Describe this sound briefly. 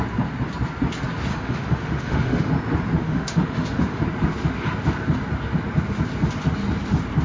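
Southeastern Class 465 Networker electric train running on the rails, a steady low rumble with scattered sharp clicks.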